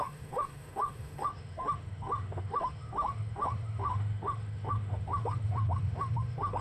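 White-breasted waterhen calls: a long, monotonous run of short notes, each falling sharply in pitch, at about three a second.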